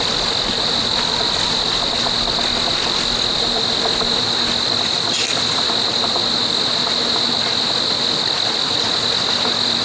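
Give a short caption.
A chorus of crickets makes a steady, unbroken high-pitched trill in the woods.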